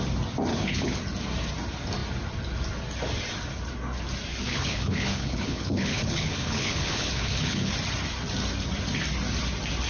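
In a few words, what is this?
shower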